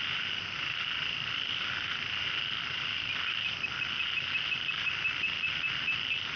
MaoPuKeng Wetland Park, Puli Township - Frog chirping
Frog chirping, Many frogs
Zoom H2n MS+XY